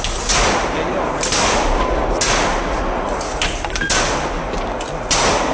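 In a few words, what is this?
pistol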